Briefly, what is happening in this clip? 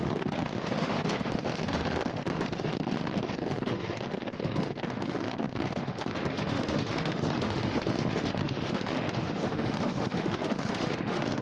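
Wind rushing and buffeting over the microphone of a moving vehicle, a steady loud rush with constant small flutters and no clear engine tone.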